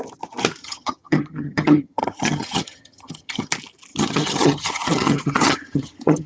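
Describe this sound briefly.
Plastic shrink-wrap being cut and torn off a sealed cardboard trading card box.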